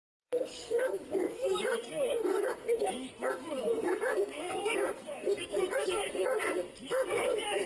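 Guard dog barking at an approaching decoy in rapid, unbroken succession, starting abruptly about half a second in.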